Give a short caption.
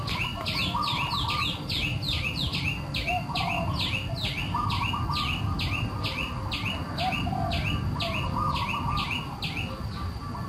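Small birds chirping.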